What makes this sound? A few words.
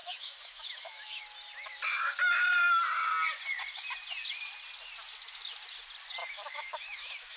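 rooster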